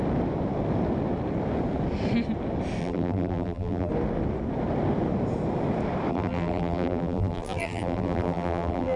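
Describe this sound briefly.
Airflow from a paraglider in flight buffeting the camera's microphone: a loud, steady wind rush.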